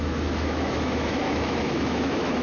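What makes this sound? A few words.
train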